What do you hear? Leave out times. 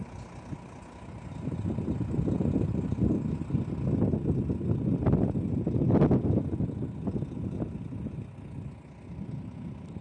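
Diesel engine of a semi-truck tractor unit idling close by.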